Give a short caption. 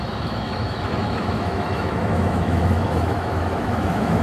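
NGT8D low-floor articulated tram with three-phase traction drive rolling past on its rails, with a low hum and a steady electric whine from the drive.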